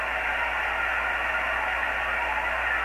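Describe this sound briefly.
VARA HF modem data signal from a ham radio receiver during a Winlink message transfer.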